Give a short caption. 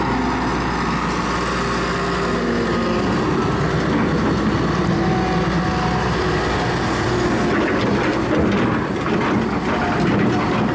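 Hyundai crawler excavator's diesel engine running steadily.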